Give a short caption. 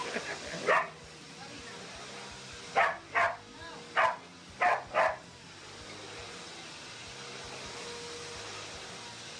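A dog barking.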